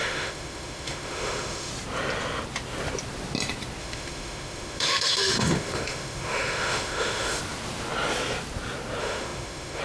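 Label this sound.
breathing, pot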